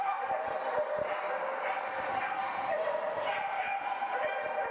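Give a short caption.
Dogs barking again and again over a steady murmur of people's voices.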